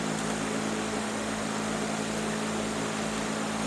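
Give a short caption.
Steady electrical mains hum over a faint even hiss, with no change in level.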